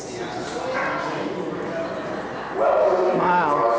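Indistinct voices of people talking, with a louder, higher-pitched call or yelp lasting about a second near the end.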